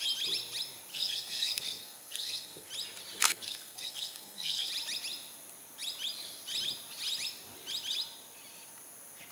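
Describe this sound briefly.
Plum-headed parakeets calling.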